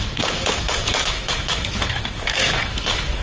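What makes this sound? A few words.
airsoft gun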